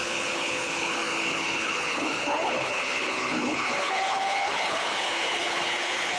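Lamborghini Aventador's V12 running hard under load on a chassis dynamometer: a loud, steady engine and exhaust noise with a whine that climbs slowly in pitch in the second half.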